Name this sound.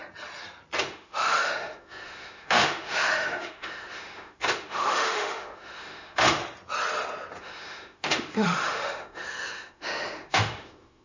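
dumbbell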